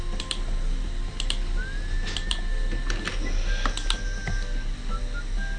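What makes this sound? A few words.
computer mouse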